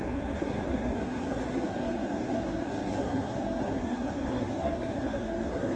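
Steady mechanical hum, a few even tones over a low, constant noise.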